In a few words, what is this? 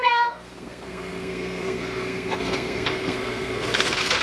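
child singing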